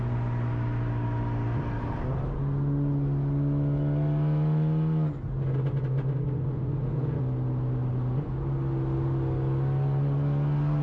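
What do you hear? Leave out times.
Straight-piped turbocharged Hyundai Genesis Coupe exhaust, heard from inside the cabin while driving. The engine note climbs in pitch under acceleration several times, and each climb drops suddenly as the car shifts up a gear.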